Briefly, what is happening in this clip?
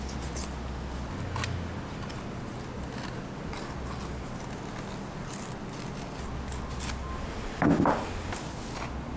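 Restaurant kitchen work: a steady low hum under scattered light clicks and a few sharp knocks.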